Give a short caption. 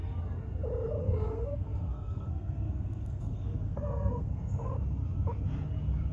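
Cat giving about six short, low cries.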